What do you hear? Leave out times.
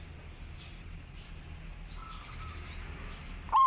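Zebra dove (perkutut) cooing.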